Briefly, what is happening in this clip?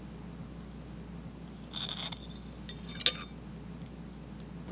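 Metal offset spatula and fork setting a slice of cheesecake down on a china plate.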